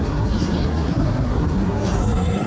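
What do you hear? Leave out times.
Outdoor ambience: a steady low rumble of wind on the microphone.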